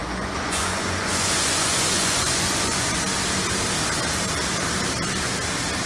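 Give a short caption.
V/Line Sprinter diesel railcar pulling away along the platform, its diesel engine running with a steady low hum.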